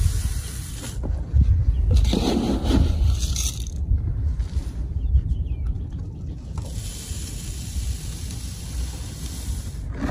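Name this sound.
pouring feed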